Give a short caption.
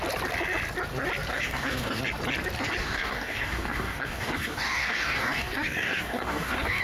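A flock of mallards quacking continuously in rapid runs of short calls.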